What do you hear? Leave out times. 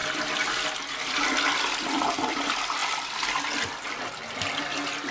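Toilet flushing.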